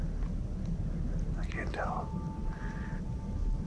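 A man whispering briefly around the middle, over a steady low rumble, with a thin steady tone held through the second half.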